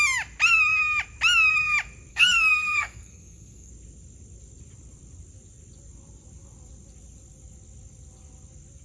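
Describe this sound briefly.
Red-shouldered hawk calling.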